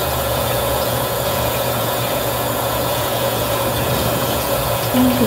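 Steady hiss with a low hum underneath. A faint voice makes a few short sounds near the end.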